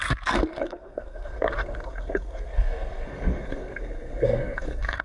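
Pool water sloshing and gurgling around a GoPro in its waterproof housing as it is plunged under the surface. About half a second in, the sound turns dull and muffled underwater, with scattered knocks and bubbling.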